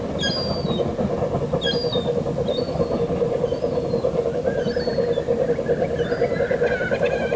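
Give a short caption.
Narrow-gauge steam train running along the embankment: a steady low rumble.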